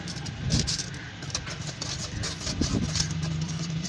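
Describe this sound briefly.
A steady low motor hum, with occasional light scrapes and taps from the trowel and dry mix against the metal cans.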